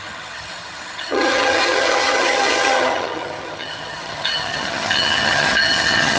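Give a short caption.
Nathan K5HL five-chime locomotive horn sounding a series of blasts.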